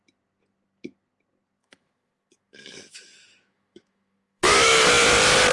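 A man's deliberately forced, very loud burp lasting a little over a second near the end, preceded by a few small mouth noises.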